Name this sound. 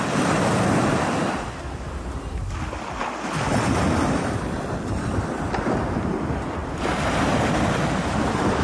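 ocean waves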